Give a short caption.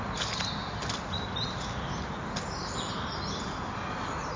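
Outdoor ambience.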